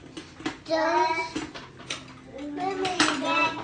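A few short clinks and taps of metal kitchen utensils against dishes, heard between a young child's speech.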